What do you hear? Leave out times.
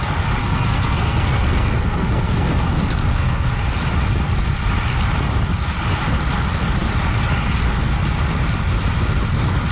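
Steady wind rush on the microphone of a road bicycle riding fast.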